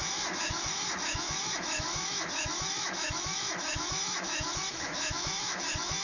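Electric starter cranking a Mitsubishi MT372 tractor's diesel engine in a steady, rhythmic churn that never fires. The owner puts the no-start down to low compression from piston rings stuck after years of sitting.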